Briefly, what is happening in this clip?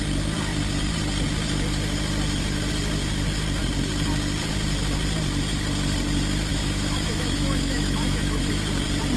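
Small outboard motor running steadily at low trolling speed behind the boat, a constant low hum with a wash of water and wind noise.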